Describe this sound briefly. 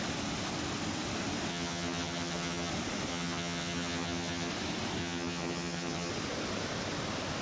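Small waterfall pouring into a rocky pool and running off as a shallow cascading stream: a steady, loud rush of falling water.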